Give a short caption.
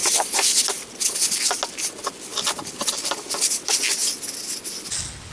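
Thin plastic bag rustling and crinkling as gloved hands open it and lift out rusty steel scale parts.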